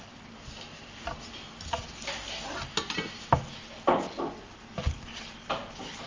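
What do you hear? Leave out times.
Kitchen knife slicing through sushi rolls and knocking on a plastic cutting board, in irregular clicks and knocks.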